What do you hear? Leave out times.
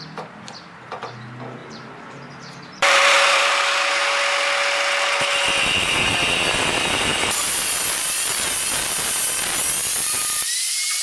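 Angle grinder with a sanding disc grinding a thin metal plate back to bare metal, in two long runs.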